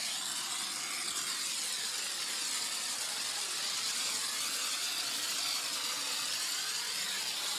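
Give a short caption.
Pressure washer spraying water against a car's bodywork: a loud, steady hiss of spray that starts abruptly and shifts in tone as the jet sweeps across the surface.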